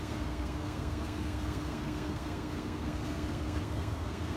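Steady low drone of a tug's marine diesel engines with a constant hum, mixed with wind rumbling on the microphone.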